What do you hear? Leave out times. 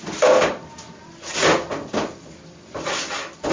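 Kitchen utensils and cookware being handled: a wooden spoon and steel pot knocking and scraping, with rustling, in about seven short bursts.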